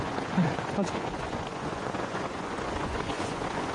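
Heavy rain falling steadily, an even hiss of drops.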